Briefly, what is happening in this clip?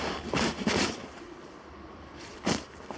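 Irregular footsteps and rustling crunches in dry autumn forest litter.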